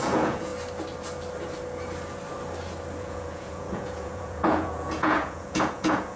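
A soft scuffing as a cat's paw bats a dead mouse across a wooden floor, then four sharp knocks in quick succession from something out of sight, over a faint steady hum.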